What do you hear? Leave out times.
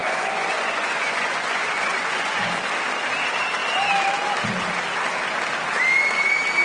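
Live concert audience applauding, with whistles and a few calls over the clapping.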